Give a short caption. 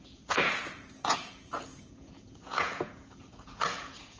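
Kitchen knife slicing strawberries and grapes on a plastic cutting board, each cut ending in a sharp tap of the blade on the board.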